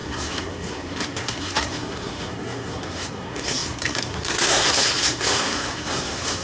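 Crinkling and rustling as individually wrapped Halloween flags in plastic bags are handled and the fabric flag is folded, with a louder burst of crinkling about four and a half seconds in.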